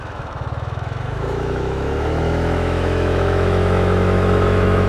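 Motorbike engine pulling away: low and uneven at first, then rising in pitch and getting louder about a second in as the bike accelerates, and settling into a steady run.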